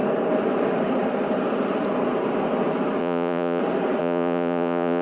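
Gas burner of a metal-melting furnace running with a steady rushing noise while it heats a crucible of scrap aluminum.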